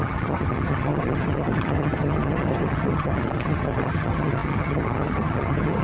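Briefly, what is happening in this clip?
Wind buffeting the microphone of a rider on a moving bicycle: a steady low rush with irregular gusty flutter.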